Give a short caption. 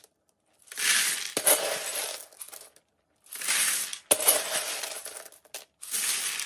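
Hard dry rodent-food pellets poured from a stainless steel scoop into a plastic basin, clattering and rattling, with the scoop scraping and clinking through the kibble.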